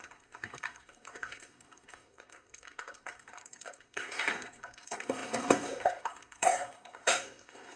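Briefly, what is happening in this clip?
A steel spoon scraping and clinking against a steel plate while a semolina filling is mixed.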